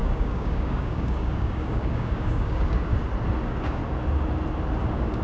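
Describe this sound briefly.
Steady low rumble of wind and movement noise on a GoPro camera mounted on a walking dog's harness.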